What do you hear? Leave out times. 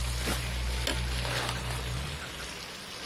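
Pig's tongue and pineapple stir-frying in a metal wok: a steady sizzle of food in hot oil, broken by many sharp scrapes and clicks of a spatula against the pan.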